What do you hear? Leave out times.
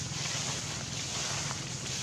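Steady outdoor noise: wind on the microphone with a constant high hiss and a low hum underneath, and faint scattered rustles.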